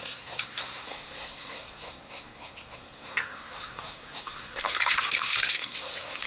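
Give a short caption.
Water poured from a bowl into a metal pot of rice, splashing and swishing as the rice is washed.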